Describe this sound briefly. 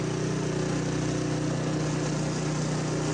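Walk-behind petrol lawn mower engine running steadily.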